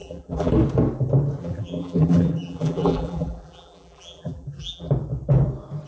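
Black wire cage front rattling and knocking against the cage's aluminium frame as it is fitted back into place: a series of irregular metallic clatters.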